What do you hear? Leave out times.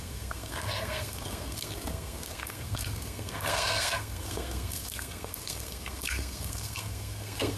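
Close-miked eating: a person chewing and crunching a hand-eaten meal of rice, salted fish and raw greens with sambal, with many short sharp mouth clicks throughout over a steady low hum.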